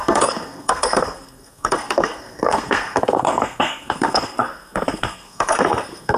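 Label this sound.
hammer on rock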